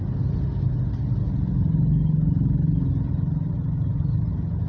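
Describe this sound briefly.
Slow-moving road traffic.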